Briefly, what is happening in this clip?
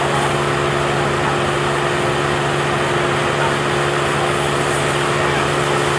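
Vehicle engine idling steadily, a constant low hum at unchanging pitch, under a general hubbub of crowd noise.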